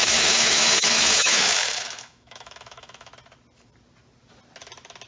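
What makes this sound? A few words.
electric ratchet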